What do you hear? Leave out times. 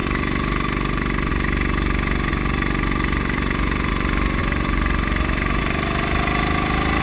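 Go-kart engine heard from onboard under throttle.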